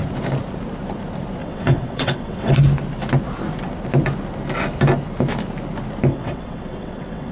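A cat pawing and batting at a compact camera's wrist strap: a run of irregular soft taps, clicks and scuffs against the camera body, the loudest a little under two and a half seconds in.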